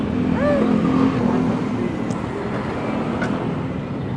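Steady city street traffic noise, with vehicle engines running.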